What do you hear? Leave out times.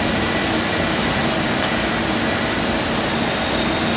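Caterpillar 320DL excavator's diesel engine running steadily under working load, a constant droning hum with no breaks.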